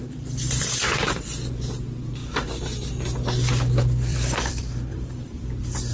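Paper instruction sheet being handled and unfolded, rustling with a few sharp crinkles, the loudest about a second in, over a low steady hum.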